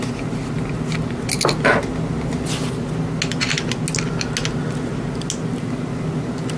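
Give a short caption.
Small metal clicks and scrapes of a screwdriver working the screws at the back of a brass mortise lock cylinder as it is taken apart.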